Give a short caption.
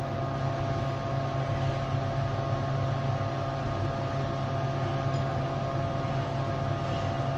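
Steady electrical hum, strongest low down with a few fainter higher tones, unchanging throughout.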